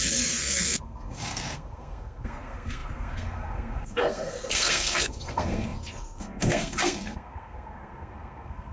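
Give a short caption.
Water running from a bathroom tap into a sink.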